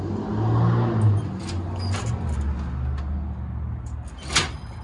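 A metal radiator shutter assembly being shifted and handled: a low rumble as it moves, a few light clicks from the louvers, and one sharper metallic click near the end.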